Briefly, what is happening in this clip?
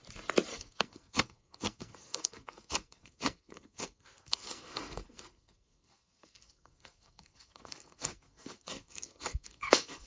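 Hands kneading and pressing glossy slime: quick, irregular sticky clicks, pops and crackles as the slime stretches and pulls apart, coming in bursts with a few short pauses.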